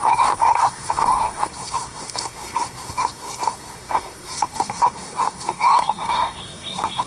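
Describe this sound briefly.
Stone roller rocked back and forth over ginger on a flat grinding stone (shil-pata): a quick, rhythmic run of gritty stone-on-stone scrapes and knocks as the ginger is ground to paste.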